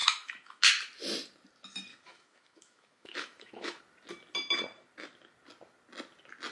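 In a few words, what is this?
eating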